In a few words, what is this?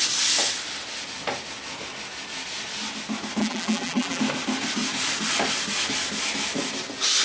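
sanding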